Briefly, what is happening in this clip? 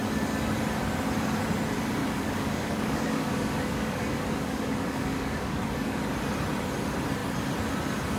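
Automatic horizontal hydraulic baler running: a steady mechanical drone with a constant low hum under broad machinery noise.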